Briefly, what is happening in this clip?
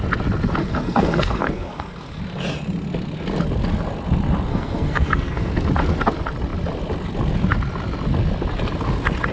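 Specialized Turbo Levo electric mountain bike descending a dirt forest trail: a steady rumble of wind on the microphone and tyres on the ground, broken by frequent sharp clicks and rattles from the bike over roots and bumps.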